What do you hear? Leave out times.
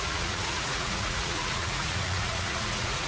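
Steady rush and splash of fountain jets pouring into the pool at the ride's central hub, with a low rumble underneath.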